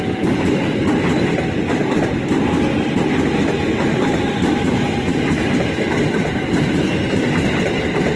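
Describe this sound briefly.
A steady two-note alternating tone.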